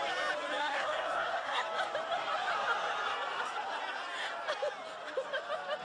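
A crowd of people laughing and snickering, many voices overlapping.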